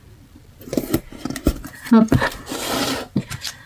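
Craft materials handled on a cutting mat: a few light clicks and knocks, then a short papery scrape about two-thirds of the way through.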